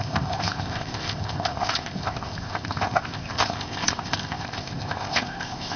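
Pot of duck braised with ginger bubbling as it reheats on a portable gas stove: scattered small pops and sputters over a steady low rush.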